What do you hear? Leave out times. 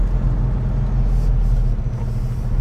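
Kenworth T680 semi truck's diesel engine running steadily at low speed, heard from inside the cab.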